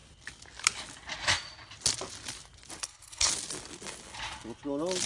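Light metallic clinking and rattling with scattered sharp clicks, in several short bursts.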